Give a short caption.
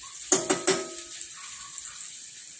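Sliced garlic and onion sizzling in hot oil in a stainless steel frying pan, with a metal spoon clinking and scraping against the pan as they are stirred.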